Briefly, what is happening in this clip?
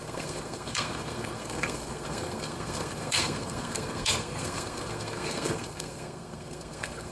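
Fish pieces simmering and bubbling in a pan.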